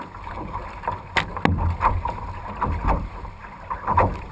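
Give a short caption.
A canoe being paddled hard through choppy water.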